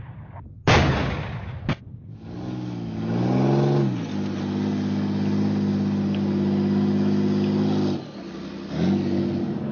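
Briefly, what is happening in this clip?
Leopard 2 main battle tank's V12 diesel engine running as the tank drives, its pitch rising and falling as it revs.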